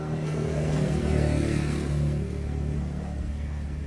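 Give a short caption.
Heavy diesel truck engine idling.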